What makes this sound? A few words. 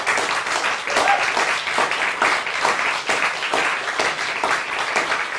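audience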